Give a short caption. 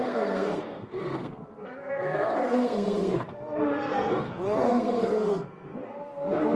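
Two male lions roaring together in a long bout. A couple of separate calls come first.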